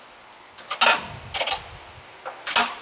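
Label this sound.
wrench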